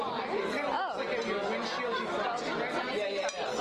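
Several people talking over one another in a restaurant dining room: indistinct chatter with no single clear voice.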